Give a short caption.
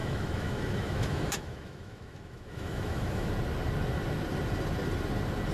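Steady flight-deck noise of a Boeing 747 climbing after takeoff: a low rumble of engines and airflow heard inside the cockpit.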